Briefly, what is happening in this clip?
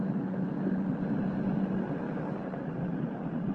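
Paramotor engine and propeller running steadily in flight.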